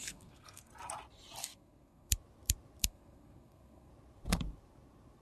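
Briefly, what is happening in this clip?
Close-up handling of makeup products: scratchy scraping and crumbling passes, with scattered sharp clicks and taps.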